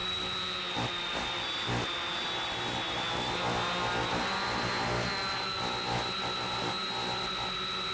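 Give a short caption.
X550AIOP quadcopter's electric motors and propellers running in flight, a steady high whine whose pitch wavers slightly with throttle, over a loud hiss from the analog FPV video downlink's audio.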